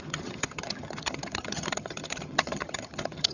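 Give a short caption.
Driftwood campfire crackling, with frequent irregular sharp pops and snaps.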